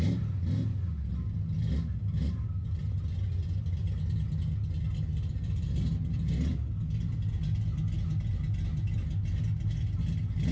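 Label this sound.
car engine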